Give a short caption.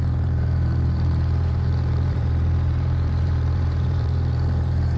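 Cessna 172B's six-cylinder Continental O-300 engine and propeller running steadily at climb power during the climb-out after takeoff, heard from inside the cabin as a loud, even drone.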